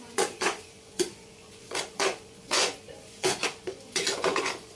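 Metal spoon clinking and scraping against a non-stick frying pan while instant noodles are stirred: about ten sharp, irregular strikes.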